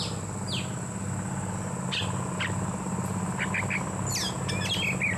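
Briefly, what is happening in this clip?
Oriental magpie-robins (kacer) singing and calling.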